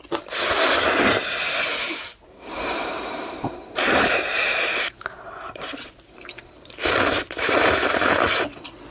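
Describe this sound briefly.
Close-miked slurping of instant ramen noodles, about four long slurps, with wet chewing and crunching clicks between them.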